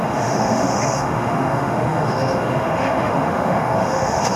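Steady distant hum of airliner engines idling, with small birds chirping and giving high, buzzy trills about a second long, one near the start and another near the end.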